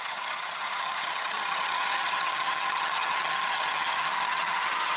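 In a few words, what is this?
tractor engine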